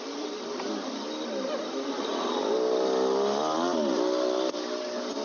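Cordless drill driving a screw into a plywood sofa frame. The motor's whine climbs in pitch, dips briefly about three and a half seconds in, and cuts off about a second later.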